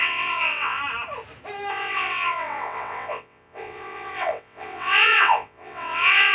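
Two-month-old baby crying in about five loud wails with short breaks for breath. The first two wails are long and fall in pitch, and the loudest comes about four and a half seconds in.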